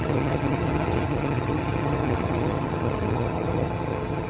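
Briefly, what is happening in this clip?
Steady road noise from beneath a Dodge Ram pickup driving at speed.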